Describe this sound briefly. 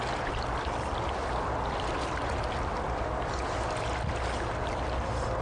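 Steady rush of flowing river water.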